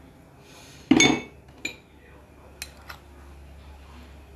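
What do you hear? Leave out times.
A metal spoon clinking and tapping against a stainless steel pressure-cooker pot and small spice bowls as spices are added over chicken: about fifteen sharp, irregular clinks.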